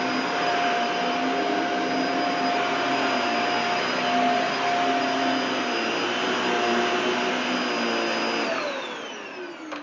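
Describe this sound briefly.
Dyson Small Ball Multifloor upright vacuum cleaner running on carpet: a steady motor whine over rushing air.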